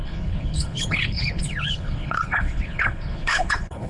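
Birds chirping: a scattering of short, quick calls and sweeping whistles, several in a row near the end.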